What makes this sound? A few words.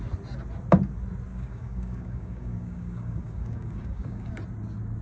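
honeybees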